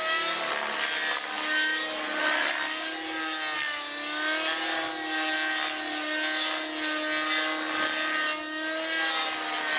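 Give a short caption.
Compass 3D Plus 50-size nitro RC helicopter flying aerobatics: its two-stroke glow engine and rotors run loud and continuously, the pitch bending up and down as it is thrown through manoeuvres.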